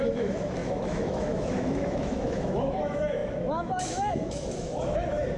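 Indistinct chatter of several people's voices, with a louder voice calling out about three and a half seconds in.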